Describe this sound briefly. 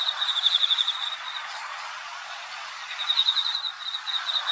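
Insect chirping.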